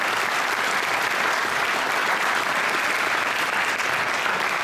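An audience applauding steadily, a dense wash of many hands clapping.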